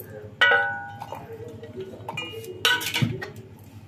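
A stainless-steel plate and a steel mixer jar clanking together twice, about half a second in and again near three seconds. Each strike rings briefly.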